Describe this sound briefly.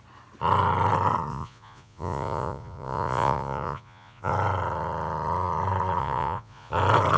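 A dog growling in a run of drawn-out calls that bend up and down in pitch.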